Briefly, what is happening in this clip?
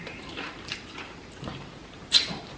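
Close mouth sounds of a man chewing roast chicken: faint wet smacks and clicks.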